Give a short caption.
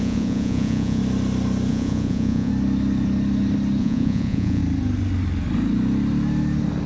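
ATV engine running on a trail ride, its pitch rising and falling again and again as the throttle opens and eases off.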